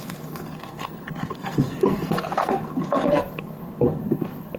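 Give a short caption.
Handling noise.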